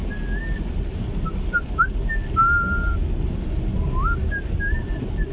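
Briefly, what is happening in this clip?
A person whistling a tune: short notes and sliding glides that waver up and down, with brief pauses. Underneath runs the low rumble of the car and road, heard from inside the cabin.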